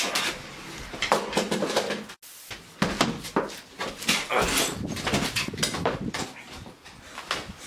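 Two people scuffling: repeated knocks and bangs against wooden doors and boards, mixed with grunts and cries. The sound cuts out for an instant about two seconds in, then the knocking and struggling go on.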